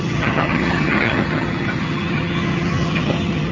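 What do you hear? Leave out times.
Komatsu PC200-8 hydraulic excavator working.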